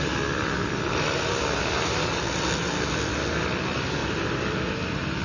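A grid of 400cc and mini-twin racing motorcycles with their engines running together, several revving up and down at once in a steady, loud din.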